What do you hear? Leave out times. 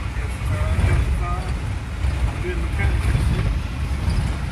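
Road and engine noise heard from inside a moving vehicle.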